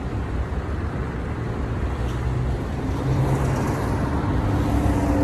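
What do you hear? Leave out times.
Aircraft passing overhead, unseen above the clouds: a steady low rumble.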